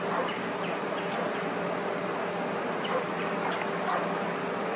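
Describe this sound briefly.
Steady outdoor insect buzz with a few faint small ticks scattered through it; the hawk itself is silent.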